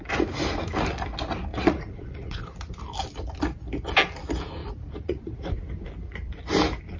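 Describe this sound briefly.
A person eating crispy fried food close to the microphone: irregular crisp crunching bites with chewing in between.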